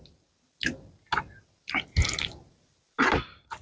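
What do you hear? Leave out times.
Close-miked eating by hand: short, irregular bursts of wet chewing and mouth sounds, with fingers squishing rice mixed with fish curry gravy, and brief silences between.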